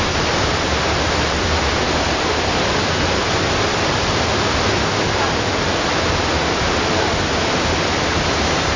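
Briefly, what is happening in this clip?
Waterfall on Butte Creek rushing steadily into its plunge pool: an even, unbroken water noise with no change in level.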